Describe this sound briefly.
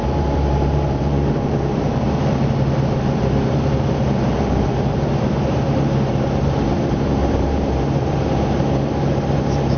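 Piston engine and propeller of a light training airplane droning steadily, heard from inside the cockpit.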